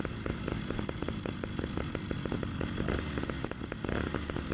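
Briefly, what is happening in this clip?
Twin Phantom 85 two-stroke engines on a motorized bicycle: a quieter stretch.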